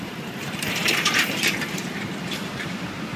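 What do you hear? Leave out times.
City street ambience: a steady low hum of traffic.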